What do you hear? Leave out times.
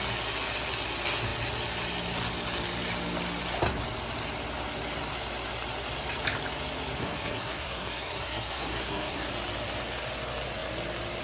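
Sliced onions, bell peppers and tomatoes sizzling in a hot wok, stirred with a wooden spatula.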